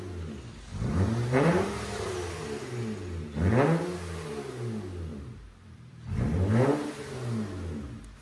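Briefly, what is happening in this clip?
Honda Accord 3.0L V6 through a single 2.5-inch exhaust with a Dynomax Race Bullet in place of the factory resonators, revved hard in sharp throttle blips, each rising and falling back.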